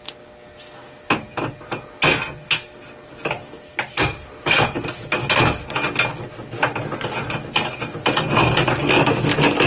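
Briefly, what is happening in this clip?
Hand tools working an Arctic Tern camper window's inner clamp ring into its frame.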